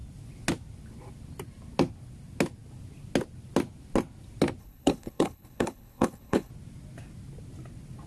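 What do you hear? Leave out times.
Machete blade chopping against a wooden plank.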